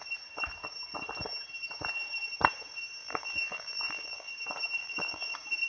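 Footsteps of several people walking on a forest trail, with irregular light knocks and rustles from bags and gear, over a steady faint high whine.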